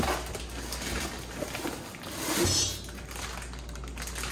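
Rustling and crinkling of foam packing and a plastic bag as a turbocharger is lifted out of its cardboard box, with one louder crinkle a little past halfway.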